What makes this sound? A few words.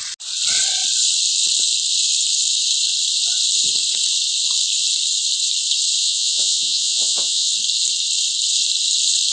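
frying meat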